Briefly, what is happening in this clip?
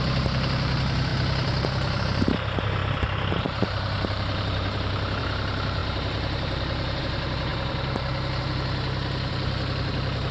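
John Deere 5303 tractor's three-cylinder diesel engine idling steadily.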